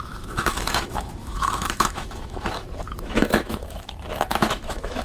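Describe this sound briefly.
Chocolate-coated biscuit sticks being bitten and chewed close up: a run of crisp crunches, one after another.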